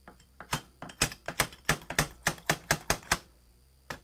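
Small hammer tapping quickly and lightly on metal, about five sharp taps a second, pausing briefly near the end before starting again: it is knocking at the stuck end cap of a Starrett level's vial assembly to work it loose.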